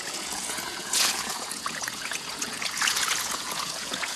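Water pouring in a steady trickle into a metal basin of fish, with louder splashes about a second in and again about three seconds in as the fish are worked by hand in the water.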